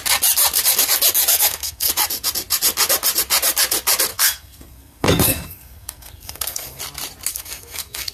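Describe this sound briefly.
Round file rasping against the edge of a drilled hole in a small metal can, deburring it: two long runs of quick rasping strokes with shorter bouts between, and a few sharp knocks.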